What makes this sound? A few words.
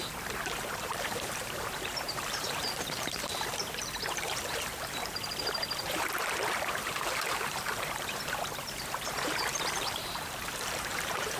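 water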